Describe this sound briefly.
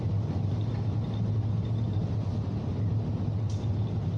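Steady low drone of a bulk carrier under way at sea: the ship's engine and hull rumble, mixed with a rushing of wind and breaking sea along the hull.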